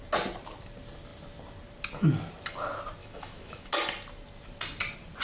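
Wet mouth smacks and clicks from eating Quaker-oats fufu with peanut butter soup by hand and sucking the soup off the fingers: about six sharp, wet smacks, the loudest about three and a half seconds in.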